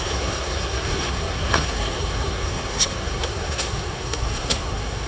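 Cleaver blade shaving a thin wooden stick: a handful of short, sharp cuts and clicks at irregular intervals.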